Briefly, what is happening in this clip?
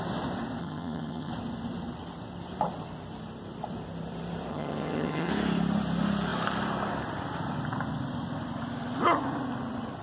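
A dog growling in low stretches.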